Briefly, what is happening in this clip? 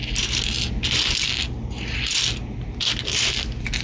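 Small plastic Lego pieces clicking and clattering against each other as they are handled and dropped, in a string of short, irregular clatters.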